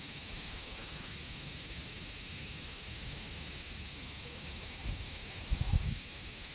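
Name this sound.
insects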